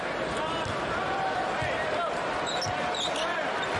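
A basketball being dribbled on a hardwood court, with a few short thuds over the steady hubbub of an arena crowd.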